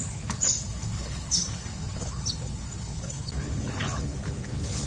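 A few short, high-pitched chirps, each dropping in pitch, the loudest right at the start and the last about three and a half seconds in, over a steady low rumble.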